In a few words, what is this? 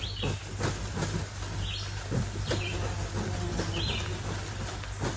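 bird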